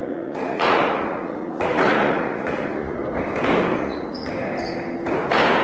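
A squash rally: the ball cracks off racquets and the court walls in several sharp strokes, each ringing on in the court's echo. The loudest come about half a second in, about one and a half seconds in, and near the end, over a steady low hum.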